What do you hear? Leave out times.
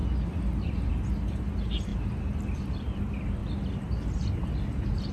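Small birds chirping, many short high calls scattered throughout.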